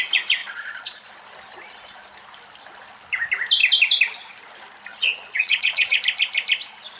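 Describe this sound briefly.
Common nightingale singing.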